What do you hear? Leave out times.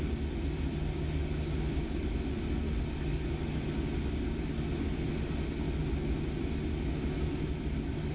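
Piston engine and propeller of a light single-engine airplane running steadily in cruise flight, heard from inside the cockpit.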